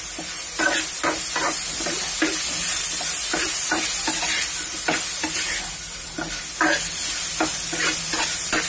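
Shrimp and pork sizzling steadily in a frying pan while a metal spatula stirs them, scraping and tapping irregularly against the pan several times a second.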